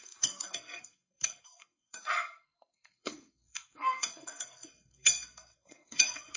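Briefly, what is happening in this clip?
Fork and spoon clinking and scraping against a plate of noodles, in many short, irregular strokes.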